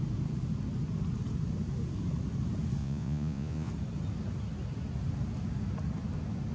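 Steady outdoor background noise: a low rumble with an even hiss over it, no distinct events.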